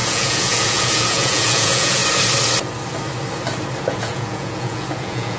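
White wine hitting a hot pot of frying onions and mushrooms, hissing and sizzling. The louder hiss cuts off sharply about two and a half seconds in, and a quieter sizzle carries on as the pot is stirred.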